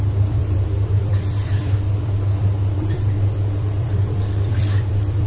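Steady low mechanical hum, like a motor or appliance running, with a single click near the end.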